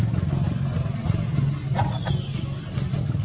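Low steady rumble of a vehicle engine running nearby, with a few faint clicks about halfway through and again near the end.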